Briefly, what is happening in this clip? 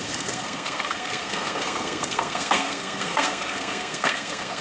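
Class 42 Warship diesel-hydraulic locomotive D821 'Greyhound'.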